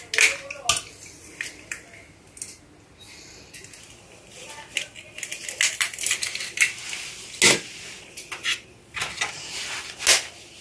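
Eggs being cracked open over a glass mixing bowl: a handful of sharp clicks and cracks of eggshell, the loudest about two-thirds of the way through.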